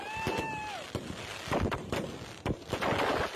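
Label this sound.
fireworks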